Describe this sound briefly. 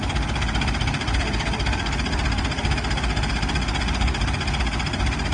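Kubota combine harvester's diesel engine running at a steady idle, an even low drone with no change in speed.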